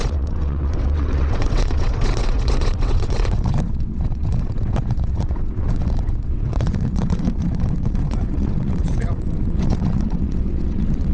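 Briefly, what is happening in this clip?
Riding noise picked up by an action camera in its waterproof housing on a handlebar mount while the bicycle rolls down a street: a loud, steady rumble full of knocks and rattles from road vibration.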